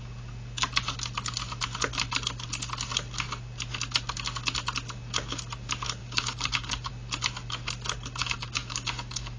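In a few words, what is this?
mechanical keyboard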